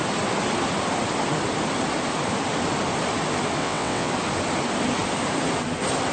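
Heavy rain falling steadily, an even hiss that dips for a moment near the end.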